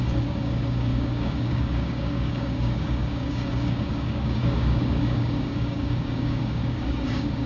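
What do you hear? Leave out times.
Commercial kitchen sounds: a steady low hum with scattered clinks and clatter of metal cookware and utensils.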